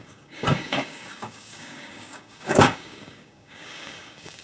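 Camco 51891 aluminium roll-up table being handled: a few light clicks and soft rustling, then one sharp knock about two and a half seconds in.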